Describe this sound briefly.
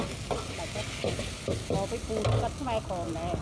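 Noodles frying with egg, beef and vegetables in a hot pan, a metal spatula stirring them: irregular sharp clanks and scrapes against the pan over a steady sizzle.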